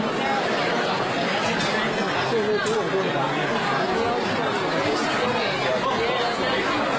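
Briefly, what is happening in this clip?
Crowd chatter: many people talking at once, with no single voice standing out, at a steady level.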